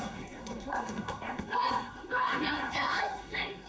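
Children talking and chattering in a small classroom, the voices loudest in the second half.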